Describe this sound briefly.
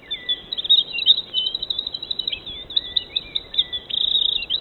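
Many small birds chirping and trilling in quick, overlapping calls.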